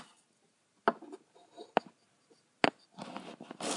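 Handling noise as the recording device is gripped and moved by hand: a few sharp knocks about a second apart, then rubbing and rustling right on the microphone near the end.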